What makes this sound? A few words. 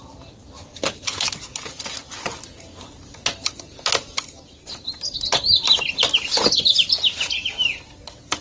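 bird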